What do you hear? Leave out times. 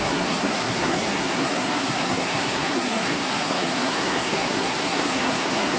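Steady, loud rushing noise of water, unbroken throughout.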